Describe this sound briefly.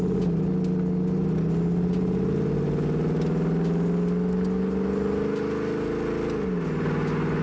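Mercedes E420's M119 V8, heard at the tailpipe of its AMG stainless-steel exhaust while the car drives under load.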